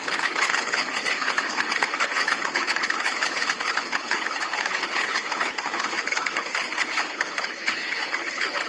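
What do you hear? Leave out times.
Office typewriters clattering, a dense, continuous rattle of rapid keystrokes without a pause.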